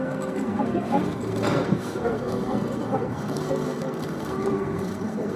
Malchow, Deutschland - We are the Champions
Malchow, Mecklenburg-Vorpommern, Deutschland, Europa, Brücke, Brückenöffnung, Malchow, Mecklenburg-Western Pomerania, Germany, Europe, Bridge, bridge opening
Malchow, Germany, 28 July 2014